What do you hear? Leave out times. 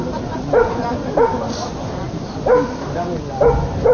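A dog barking: a quick run of sharp barks.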